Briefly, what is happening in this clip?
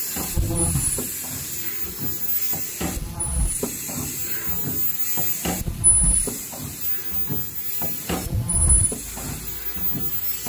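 Automatic KN95 mask production line running: a steady hiss of compressed air with irregular knocks and clatter from its stations.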